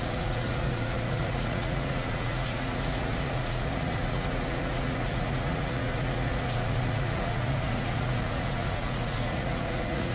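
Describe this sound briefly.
Engines of a ready-mix concrete truck and a bridge deck finisher running steadily: a constant mechanical drone with several steady tones.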